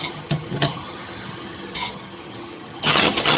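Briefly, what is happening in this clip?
Handling noise from a smartphone repair: a few small clicks and taps as the opened phone and its display panel are handled.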